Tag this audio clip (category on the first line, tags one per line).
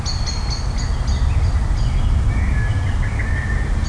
Soundscapes > Nature
field-recording
meadow
nature
raspberry-pi
soundscape